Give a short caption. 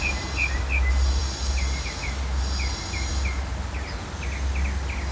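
Small birds chirping over and over in quick runs of short high notes, over a steady low rumble.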